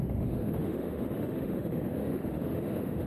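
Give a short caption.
Loud, steady wind rumble as the airflow of a paraglider flight buffets a small camera's microphone.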